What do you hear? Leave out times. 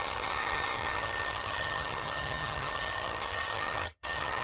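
Conair handheld hair dryer running steadily, blowing onto fresh spray paint on a stencil canvas, with a thin steady whine over the rush of air.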